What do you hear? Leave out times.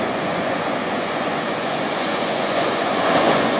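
Ocean surf breaking and washing up a sandy beach: a steady rush of water that swells and eases, with a few short bumps.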